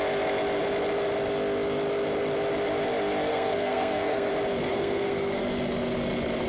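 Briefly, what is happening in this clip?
Stock car's V8 engine running at steady high revs at speed, very loud from inside the cockpit.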